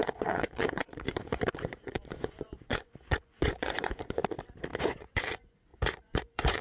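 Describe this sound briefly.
Action-camera housing rubbing and knocking against clothing and hands while it is carried, giving many irregular clicks, scrapes and rustles, with muffled voices at times.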